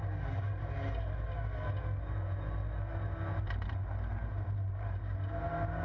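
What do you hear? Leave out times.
Vauxhall Corsa rallycross car's engine under full racing load, heard from inside the stripped cabin, its revs rising and falling repeatedly through gear changes and corners over a heavy low rumble.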